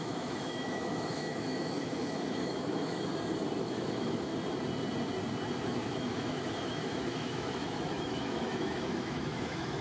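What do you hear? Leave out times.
Boeing 727 freighter's three rear-mounted Pratt & Whitney JT8D turbofans running as the jet taxis past and turns away onto the runway.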